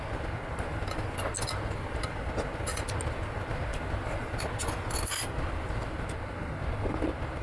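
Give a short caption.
Metal spoon and fork clinking and tapping lightly against a ceramic noodle bowl while eating, in scattered single clicks.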